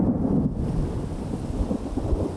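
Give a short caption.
A strong gust of storm wind buffeting the microphone.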